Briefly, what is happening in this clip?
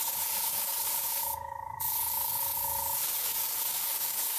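Airbrush spraying acrylic paint: a steady hiss of air and paint.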